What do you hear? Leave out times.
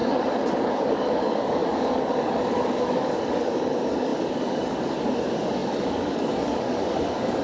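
Electric street tram running past along its street track.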